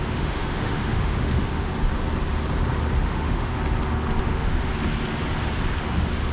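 Wind rumbling on the microphone over a steady, even outdoor hiss, with a few faint ticks.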